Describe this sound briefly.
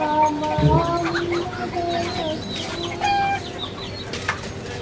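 Chickens clucking in short, bending calls.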